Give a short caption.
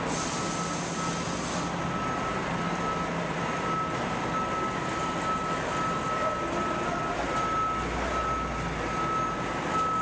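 A vehicle's reversing alarm beeping steadily over the loud running of a heavy truck engine.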